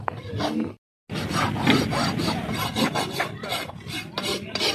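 Farrier's hoof knife scraping a horse's hoof for about a second, then a brief dead gap, then a hoof rasp filing the hoof in a steady run of strokes, about two to three a second.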